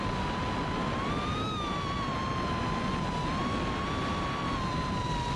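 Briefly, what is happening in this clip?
QAV cinewhoop FPV quadcopter's motors and ducted propellers whining steadily over a constant rushing prop wash, the pitch wavering up and down with throttle.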